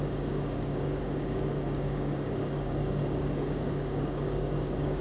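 Steady low background hum with a faint hiss and no speech, constant throughout.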